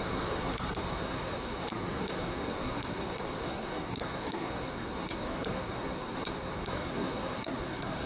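Light, sharp ticks, mostly in pairs about once a second, keeping time with a person walking, over a steady hum of city street noise.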